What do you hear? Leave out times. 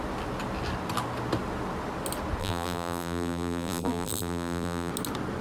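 Typing on a computer keyboard: irregular, scattered key clicks, some in quick pairs, over a steady low background hum.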